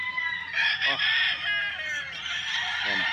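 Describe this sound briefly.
Several gamecocks crowing, one after another and often overlapping, the crows coming again and again.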